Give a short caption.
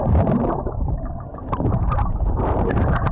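Water splashing and sloshing around a camera at the surface beside a boat, with knocks and bursts between stretches of muffled underwater noise.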